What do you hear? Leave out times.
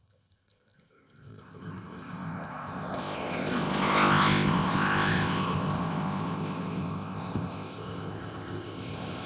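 Motor scooters and a motorcycle riding along a concrete road towards the microphone and passing close by, their engines running.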